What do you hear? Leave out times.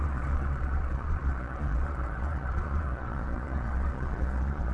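Steady road and tyre noise of a car at freeway speed, heard inside the cabin as a low rumble.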